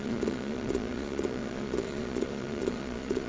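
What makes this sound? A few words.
computer mouse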